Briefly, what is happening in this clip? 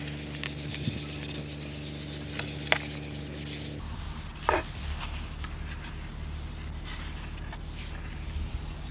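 Aerosol can of 1K clear coat spraying.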